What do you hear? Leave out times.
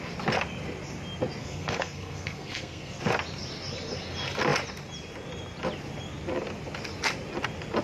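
Oiled porotta (maida) dough being kneaded by hand on a table.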